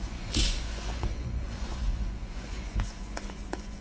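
Trading cards handled and flipped through by hand, with one sharp knock about half a second in and a few faint clicks after it.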